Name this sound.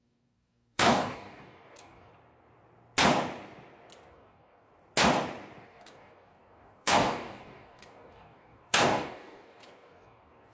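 revolver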